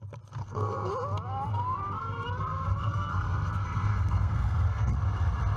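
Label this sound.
electric bike motor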